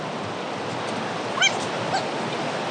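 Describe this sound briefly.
Steady wash of surf and wind on an open beach.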